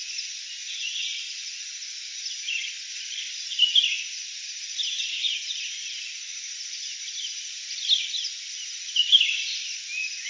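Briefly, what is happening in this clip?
Forest ambience.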